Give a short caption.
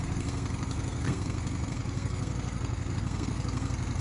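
1969 Volkswagen Beetle's air-cooled flat-four engine running steadily at idle.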